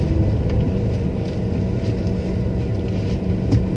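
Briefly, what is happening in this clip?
Car engine and road noise heard from inside the cabin while driving: a steady low rumble with a faint hum that swells slightly now and then.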